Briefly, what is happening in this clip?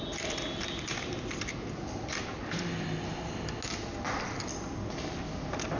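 Perforated plastic construction-kit strips picked up and set down on a tabletop: scattered light clicks and taps at irregular intervals.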